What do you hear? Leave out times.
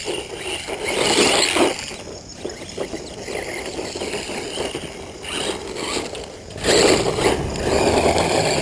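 Tacon Valor 1/14-scale brushless 4x4 RC monster truck driving over wood chips and gravel: scrabbling tyres and drivetrain noise.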